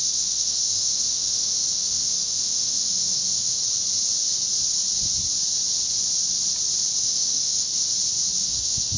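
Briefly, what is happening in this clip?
A loud, steady, high-pitched drone from a chorus of cicadas in the surrounding trees, running without a break.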